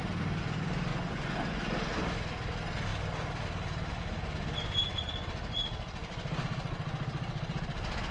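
Motorcycle engine running as the bike rides slowly, a steady low throb that eases off a little midway and picks up again. Two brief high chirps sound a little past halfway.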